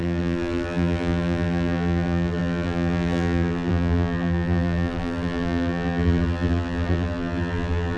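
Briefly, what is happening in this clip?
An engine running steadily.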